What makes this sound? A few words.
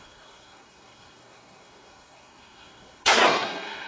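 rifle shot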